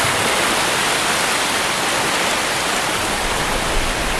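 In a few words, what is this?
sea waves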